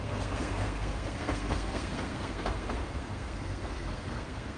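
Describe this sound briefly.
Double-stack intermodal freight train rolling past.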